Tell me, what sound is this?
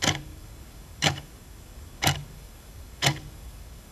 Sound effects > Objects / House appliances
Date YMD : 2025 July 12 Location : Albi 81000 Tarn Occitanie France. Sennheiser MKE600 P48, no filter. Weather : Processing : Trimmed in Audacity.